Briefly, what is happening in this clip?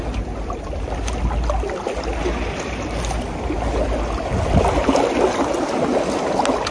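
Steady wash of sea water at a seawall with wind on the microphone.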